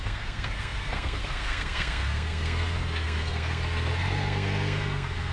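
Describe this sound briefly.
A 4x4's engine pulling away and driving a muddy forest trail.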